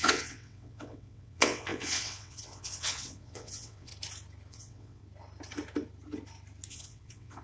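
Irregular plastic clicks, taps and rattles as the swing louver flap is handled and snapped into place on a Gree split air-conditioner indoor unit, the sharpest click about one and a half seconds in.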